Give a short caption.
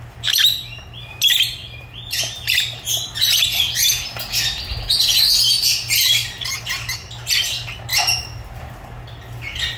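Lovebirds chirping and squawking in rapid, shrill bursts, the calls coming in runs with short pauses between them.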